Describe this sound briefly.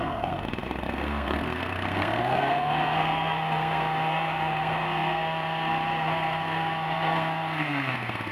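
Ryobi 26 cc two-stroke brush cutter engine running.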